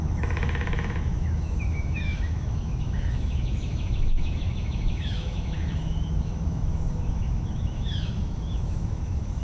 Trail, Ouabache State Park, Bluffton, IN, USA - Sounds heard on a 15 minute walk on Trail 3, early morning, Ouabache State Park, Bluffton, IN 46714, USA
Sounds heard on a 15 minute walk on Trail 3, early morning, Ouabache State Park, Bluffton, IN. Recorded at an Arts in the Parks Soundscape workshop at Ouabache State Park, Bluffton, IN. Sponsored by the Indiana Arts Commission and the Indiana Department of Natural Resources.